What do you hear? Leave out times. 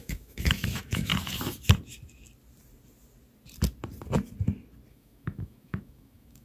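Scattered knocks and rustles of handling.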